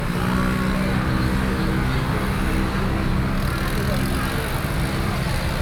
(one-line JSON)
{"title": "新興區玉衡里, Kaohsiung City - Sitting on the roadside", "date": "2014-05-15 19:59:00", "description": "Sitting on the roadside, in the Shopping district, Traffic Sound", "latitude": "22.62", "longitude": "120.30", "altitude": "8", "timezone": "Asia/Taipei"}